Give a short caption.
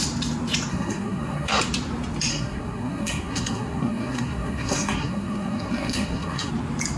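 Close-up eating of boiled blue crab: wet mouth smacks, sucking and small crackles as meat is pulled from the shell with the fingers and chewed, in quick scattered clicks over a steady low hum.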